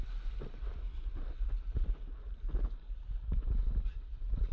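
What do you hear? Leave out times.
Wind buffeting the microphone of a camera mounted on a stand-up paddleboard, a steady low rumble, with water sloshing and slapping irregularly against the board.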